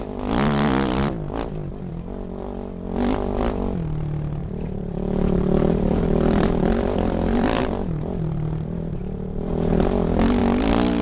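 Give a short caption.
Dirt bike engine revving hard on an off-road trail, its pitch repeatedly rising under throttle and dropping back through shifts and corners, with a rumble of wind and ground noise underneath.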